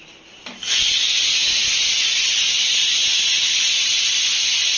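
Pressure cooker on a gas stove venting steam through its whistle valve: a loud, steady hiss that starts suddenly about a second in.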